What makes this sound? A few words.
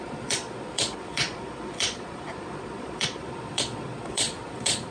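knife chopping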